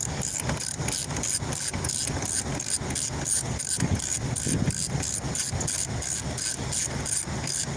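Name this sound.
ratchet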